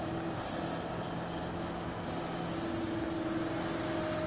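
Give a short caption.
Long-reach tracked excavator's diesel engine running with a steady low drone while the machine swings its boom.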